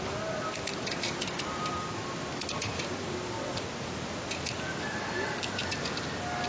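Small plastic pellets clicking into a toy pistol's plastic magazine as they are pressed in one at a time: short, sharp clicks that come in several quick clusters.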